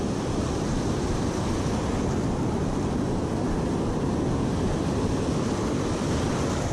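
A set of waves breaking and surf washing through the shallows in a steady noise, with a low rumble of wind on the microphone.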